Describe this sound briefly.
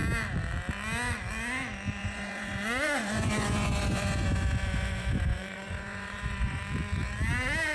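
Traxxas Nitro Rustler's Pro 15 two-stroke nitro engine idling and revving hard several times, its pitch climbing and falling with each burst of throttle.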